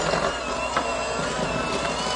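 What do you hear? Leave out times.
Electric hand mixer running steadily, its beaters working flour into creamed butter, sugar and eggs in a stainless steel bowl, a slightly wavering motor whine with a few sharp clicks.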